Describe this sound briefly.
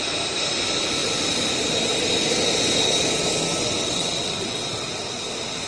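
F-35B Lightning II's Pratt & Whitney F135 turbofan at taxi power: a steady high-pitched turbine whine over a rushing jet noise, slowly fading as the jet taxis away.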